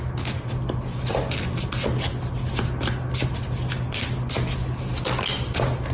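A deck of tarot cards being shuffled by hand, with quiet, irregular card flicks about three times a second.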